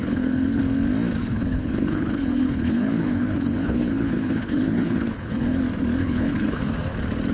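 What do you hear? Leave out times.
Dirt bike engine running under constant throttle changes while riding a trail, its pitch rising and falling.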